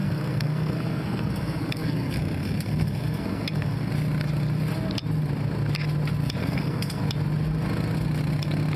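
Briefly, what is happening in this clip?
Off-road vehicle engines idling and revving, with the pitch rising and falling.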